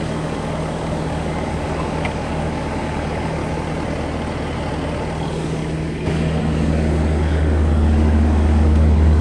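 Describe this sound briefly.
Bobcat S250 skid steer's diesel engine idling steadily.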